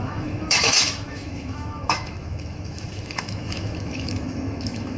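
Raw chicken being hand-mixed into a wet masala and curd marinade in a steel bowl, with steel utensils and bowls knocking together: a loud clatter about a second in, a sharp clink about two seconds in, then a few small clicks.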